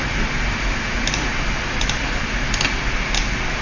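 Computer mouse clicking, a handful of short sharp clicks, several in quick pairs, over a low steady hum.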